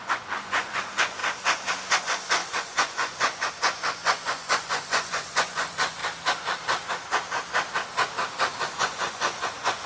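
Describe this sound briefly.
A steam locomotive approaching with a train of carriages.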